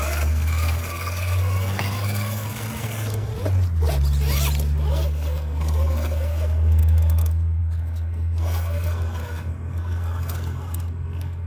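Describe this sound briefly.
Electric motor and gear whine of an RC4WD TF2 scale crawler truck being driven, rising and falling in pitch with the throttle, over a steady low rumble.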